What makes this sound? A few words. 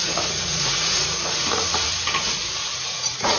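puffed rice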